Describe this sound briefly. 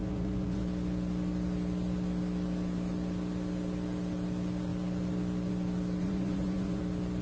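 Steady electrical mains hum with a faint hiss, unchanging throughout: the background hum of an old film's soundtrack transfer, with no machine sound heard.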